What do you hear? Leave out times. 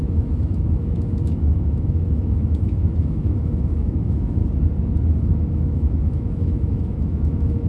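Steady cabin noise inside an Airbus A320-232: the even rumble of airflow and its IAE V2500 engines, with a faint steady hum above it.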